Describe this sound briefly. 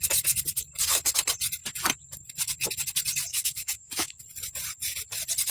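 Small hand trowel scraping and smoothing wet cement packed over a mould, in quick repeated strokes.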